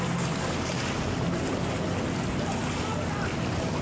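Motorboat engine running steadily at speed some way off, under wind noise on the microphone.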